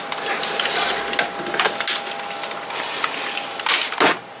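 Scattered light clicks and knocks, with a sharper knock about four seconds in, over a faint steady hum.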